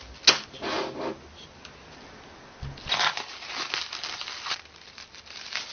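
Aluminium-foil ring moulds crinkling and tapping as they are set down on a parchment-lined baking tray. After a thump about two and a half seconds in, plastic cling film crinkles as it is peeled off a glass bowl.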